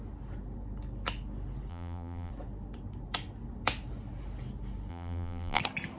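A few sharp isolated clicks over a low room hum, then near the end a fork beating egg in a ceramic plate, clinking quickly and irregularly against the plate.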